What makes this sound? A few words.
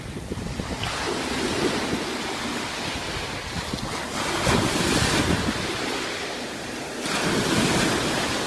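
ocean surf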